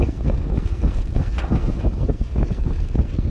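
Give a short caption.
Wind buffeting a GoPro action camera's microphone while a cross-country mountain bike is ridden at race pace on a gravel fire road, with a continual irregular rattle and clatter from the bike and tyres over the rough surface.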